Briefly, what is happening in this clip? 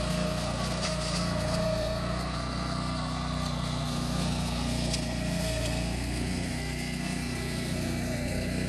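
Walk-behind two-wheel tractor with a front flail mower, its small single-cylinder petrol engine running steadily under load as it cuts through tall grass.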